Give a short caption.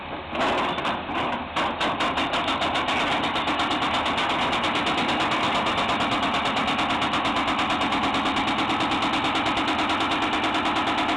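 Excavator-mounted hydraulic breaker hammering rock in rapid, even blows over the running diesel of a John Deere excavator.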